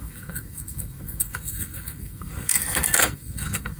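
Light handling of a projector's plastic and metal internal parts: a few faint clicks and taps, with a short cluster of louder clicking and clatter about three seconds in.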